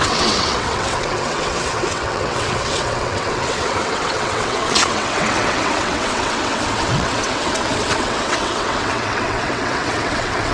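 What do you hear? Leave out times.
Creek water rushing steadily over rocks.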